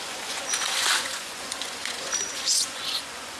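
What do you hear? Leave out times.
Raw chicken thigh being worked onto a wooden stick by hand.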